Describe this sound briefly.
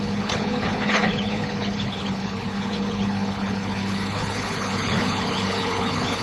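Hitachi hydraulic excavator's diesel engine running steadily while it digs soil and loads a dump truck, with a few short sharp knocks scattered through.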